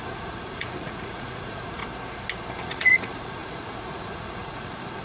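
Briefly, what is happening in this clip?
Printer control-panel key beeps.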